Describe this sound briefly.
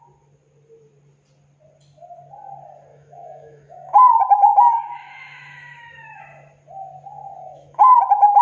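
A zebra dove (perkutut) singing.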